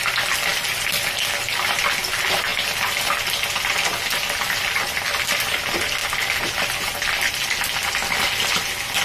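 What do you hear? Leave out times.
Fish pieces frying in hot oil in a wok: a steady sizzle full of fine crackling pops.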